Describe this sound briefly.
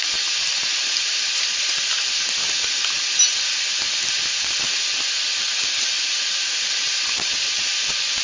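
Plastic Lego bricks clicking and tapping as they are picked up from a table and snapped onto a small model: irregular sharp clicks, a few of them louder, over a steady background hiss.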